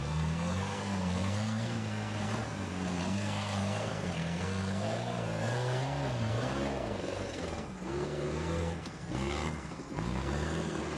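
Toyota Hilux off-road competition truck's engine revving hard under load as it climbs a rocky course, the revs rising and falling again and again.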